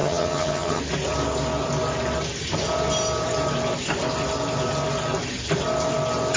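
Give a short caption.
Electrolux LAI17 17 kg top-load washing machine agitating a load of towels in water.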